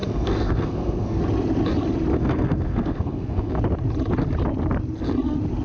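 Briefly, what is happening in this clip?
Wind buffeting the boat-mounted microphone over rushing water and spray as a Waszp sailing dinghy moves at speed. A faint, wavering hum runs underneath.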